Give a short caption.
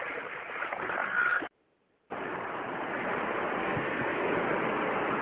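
Steady rushing, sloshing water noise around a sea kayak on the move.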